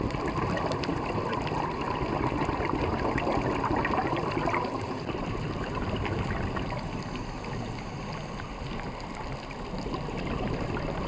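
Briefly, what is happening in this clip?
Scuba divers' exhaled bubbles gurgling and hissing underwater, rising and falling in slow swells.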